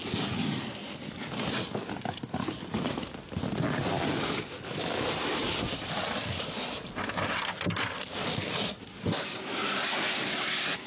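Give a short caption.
Irregular rubbing and clicking.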